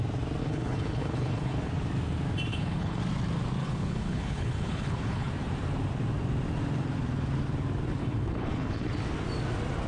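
Motorcycle engine running steadily while riding in traffic, with road and wind rush throughout.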